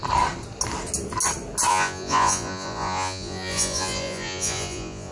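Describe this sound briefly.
Kitchen handling sounds as soft gourd seeds and pulp are scraped by hand off a wooden cutting board into a mixer-grinder jar: light scrapes with scattered clicks and knocks.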